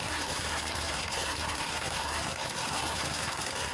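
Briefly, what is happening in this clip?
Comper Swift's Pobjoy Niagara seven-cylinder radial engine and propeller running steadily on a ground run, at an even, unchanging pitch and level.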